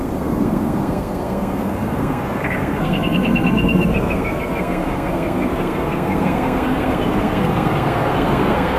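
A double-headed pair of JR Hokkaido DD51 diesel locomotives hauling a passenger train, giving a steady low engine rumble that swells a little partway through. Over it a bird sings a long run of quick notes that step down in pitch, starting about two and a half seconds in.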